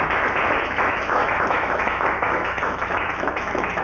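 Audience applauding, the clapping starting suddenly.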